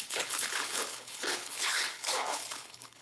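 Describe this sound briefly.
Plastic and paper packing wrap crinkling and tearing as a wrapped crystal is opened by hand.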